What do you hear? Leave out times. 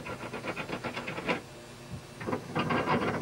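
Metal parts of a reloading press being handled.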